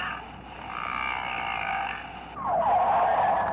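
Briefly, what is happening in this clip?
Whale calls.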